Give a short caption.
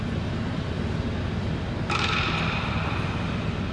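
Steady background hum of a large indoor tennis hall.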